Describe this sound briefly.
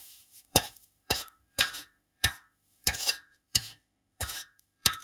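Metal shovel digging in dry, stony earth: three scrapes.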